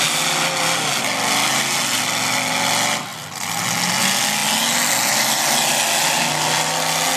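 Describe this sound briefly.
Demolition derby cars' engines revving hard and dropping back over and over, several engines overlapping, as the full-size cars accelerate and ram one another in the dirt arena. The engine note rises and falls without a break, apart from a few brief lulls.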